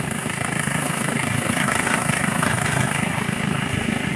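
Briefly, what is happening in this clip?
Murray lawn mower engine running steadily while it picks up and bags leaves, with a dry crackle over the engine.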